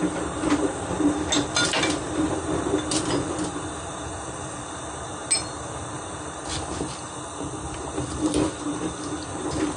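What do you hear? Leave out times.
Metal ladle stirring sliced green papaya into a stainless steel pot of broth, with scattered clinks and knocks against the pot over a low steady hum.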